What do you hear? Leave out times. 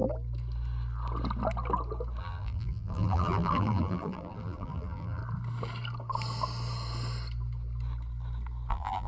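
Diver breathing through a scuba regulator underwater.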